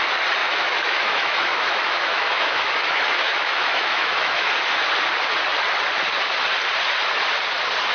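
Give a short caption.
Motor scooter riding through floodwater: a steady rush of water sprayed up by its wheels.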